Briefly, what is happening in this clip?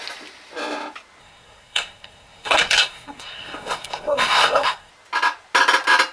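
Hands working a fog machine's fluid hose and nearby parts: scattered sharp clicks, knocks and short rustling, rubbing bursts.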